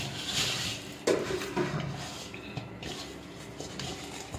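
Hands mixing and kneading soft, wet flour dough in a metal bowl, squishing and rubbing the dough against the bowl. There is a sharp knock against the bowl about a second in.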